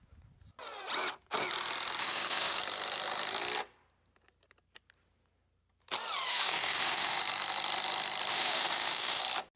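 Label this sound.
power tool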